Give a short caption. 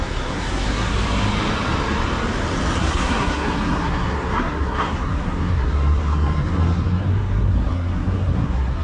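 Road traffic.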